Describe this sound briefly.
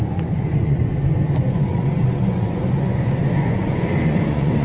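Steady road and engine noise from a car driving through city traffic.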